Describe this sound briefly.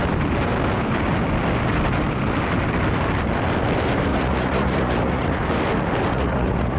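Steady wind rush on the microphone of a mountain biker riding fast downhill, mixed with the rumble of the bike's tyres rolling over a dirt road.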